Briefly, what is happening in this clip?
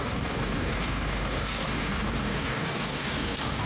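Vehicle engine idling with a steady low hum.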